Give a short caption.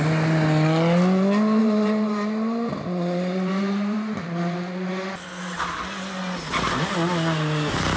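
Hyundai i20 R5 rally car's 1.6-litre turbocharged four-cylinder engine driven flat out through corners, revving up and dropping back again and again with fast gear changes, over several passes.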